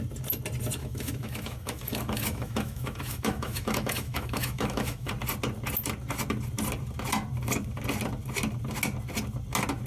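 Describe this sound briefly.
Screws being backed out of a gas furnace's inducer motor mount.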